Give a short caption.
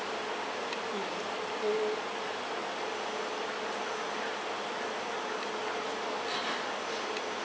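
Steady room hum with a faint buzzing drone running through it.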